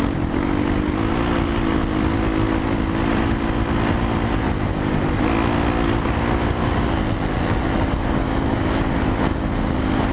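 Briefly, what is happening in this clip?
Dirt bike engine heard close up from a camera mounted on the bike, running under throttle while riding.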